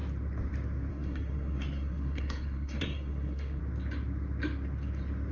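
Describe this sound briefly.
Close-miked chewing of peinirli, a Greek bread boat filled with kasseri cheese and salami: irregular soft mouth clicks and smacks over a steady low hum.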